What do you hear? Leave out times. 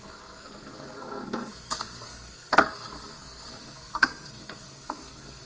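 Finger BMX toy bike clacking on a wooden board: irregular sharp clicks and taps as it lands and knocks against the wood, with a couple of short stretches of its little wheels rolling and scraping.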